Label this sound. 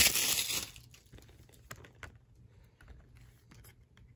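shrink wrap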